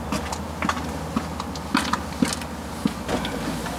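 Irregular light clicks and taps, the sharpest about two seconds in, over a steady low hum.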